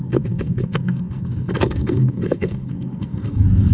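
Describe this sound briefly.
A plastic spatula scrapes and taps against a plastic blender jar as thick blended frappe is scooped into a glass, giving a string of light clicks and knocks over a steady low rumble.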